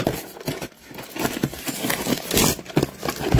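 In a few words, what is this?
plastic wrap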